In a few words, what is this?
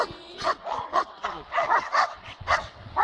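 dog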